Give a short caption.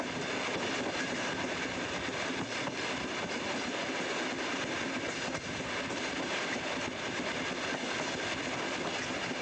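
Steady rumble and rattle of a passenger train running at speed, heard from a coach window: wheels on the rails with clickety-clack from the rail joints over a steady hum.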